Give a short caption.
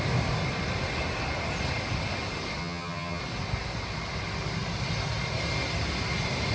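Airbus A320 jet engines running at low taxi power as the airliner taxis and turns on the runway.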